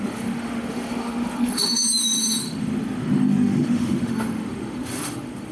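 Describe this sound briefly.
Handling noise from unwrapping and fitting the parts of a new BMX bicycle, over a steady low rumble.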